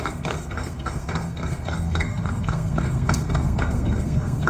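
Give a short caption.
Spin-on oil filter being threaded onto its mount by hand with nitrile-gloved fingers.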